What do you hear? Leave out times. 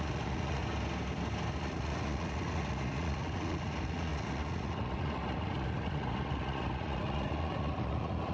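A traditional wooden dhow's inboard engine running steadily under way: a loud, even, low drone.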